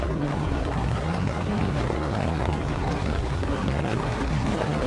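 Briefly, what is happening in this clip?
Wind rushing and buffeting over the microphone of a moving motorcycle, with the Yamaha R15M's single-cylinder engine running steadily underneath at riding speed.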